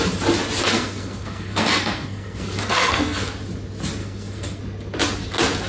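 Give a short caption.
Thermocol (expanded polystyrene) packing box being handled and opened.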